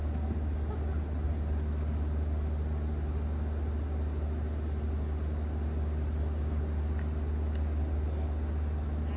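Steady low machine hum with several fixed tones, unchanging throughout, over a faint wash of outdoor noise.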